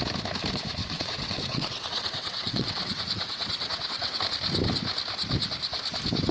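A kolecer, the Sundanese wind propeller on a tall pole, spinning in the wind: a steady high whirring hum, rapidly pulsed by the passing blades, with low rumbling swells of wind a few times.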